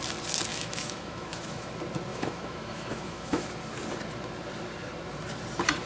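Handling a cardboard product box freshly stripped of its plastic shrink wrap: the wrap crinkles in the first second, then the box gives a few soft knocks and scrapes as it is turned over on the counter.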